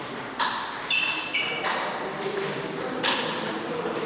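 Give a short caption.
Table tennis balls clicking sharply at irregular intervals, not in the steady rhythm of a rally, with a few brief high squeaks, in a large echoing hall with indistinct voices in the background.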